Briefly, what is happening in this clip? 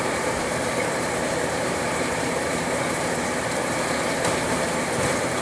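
A steady mechanical hum under an even hiss, with a few faint scattered clicks.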